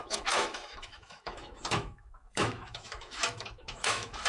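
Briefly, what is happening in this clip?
Scattered knocks, clicks and taps of a PC tower case being handled: stood upright, with a cable moved inside it.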